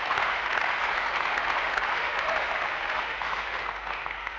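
Spectators applauding at the end of a tennis point, a steady patter of many hands clapping that dies down toward the end.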